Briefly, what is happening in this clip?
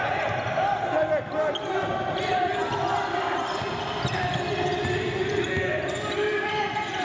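A basketball dribbled on a hardwood gym floor during live play, under continuous calling and chatter from players and the sideline.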